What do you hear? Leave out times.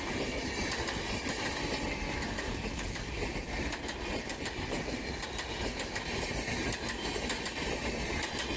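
Indian Railways passenger coaches rolling past close by at speed, a steady loud rumble with the wheels clattering rapidly over the rail joints.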